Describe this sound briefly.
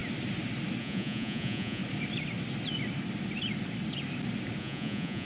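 Ospreys chirping in four short series of quick, high, whistled notes, over a steady low rumbling background noise.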